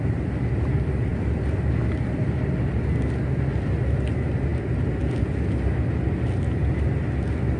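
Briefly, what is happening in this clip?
Steady low rumble.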